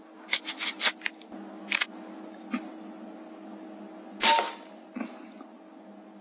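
A quick cluster of sharp mechanical clicks about half a second in, then, about two-thirds of the way through, a single sharp crack of an AGT Uragan 2 FAC air rifle shot, the loudest sound here.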